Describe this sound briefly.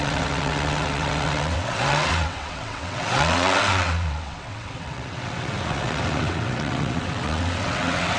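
The 3.5-litre V6 of a 2015 Lexus RX 350, heard at the tailpipe, fires up and settles into a steady idle.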